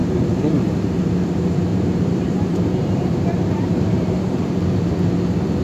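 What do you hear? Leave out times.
Jet airliner cabin noise in flight: a steady drone of turbofan engine and airflow with a constant low hum.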